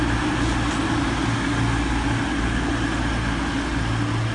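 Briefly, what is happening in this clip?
CrossCountry Voyager diesel multiple unit arriving, its underfloor diesel engines humming and growing louder as it approaches.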